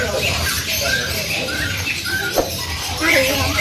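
Caged birds chirping in short, repeated notes, about two a second, over background voices. A single sharp click comes a little after halfway.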